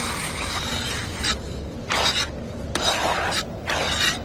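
Ice-skate blades scraping and gliding over ice in a rasping hiss. A few short, sharp scrapes come in the second half.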